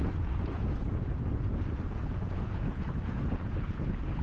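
A small motor boat under way, with wind buffeting the microphone in a steady, even rush.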